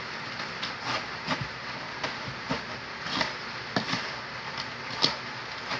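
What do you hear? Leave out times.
A spoon stirring flavoured crushed ice in a bowl, mixing it smooth.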